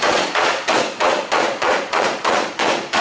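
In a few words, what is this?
MIG welder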